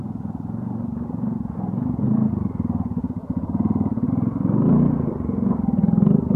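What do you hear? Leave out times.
Vintage Triumph trials motorcycle engine running at low revs while it is ridden slowly over rocks.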